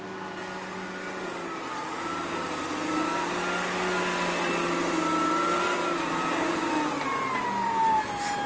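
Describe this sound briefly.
XCMG ZL50GN wheel loader's diesel engine running under load.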